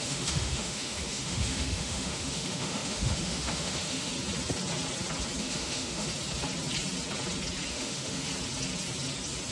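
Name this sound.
rain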